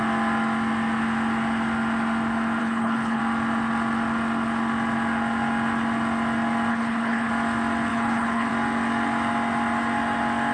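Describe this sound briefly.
NASCAR stock car's V8 engine running hard at full speed around a banked oval, heard from inside the cockpit.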